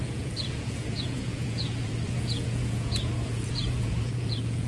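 A steady low mechanical hum with a rumble under it, of the kind a running vehicle engine makes, and a short high falling chirp repeated evenly about every two-thirds of a second.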